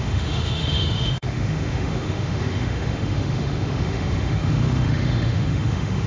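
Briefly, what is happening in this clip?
Street traffic in several short clips: box truck engines and motorbikes running and passing, a steady rumble that shifts at each cut.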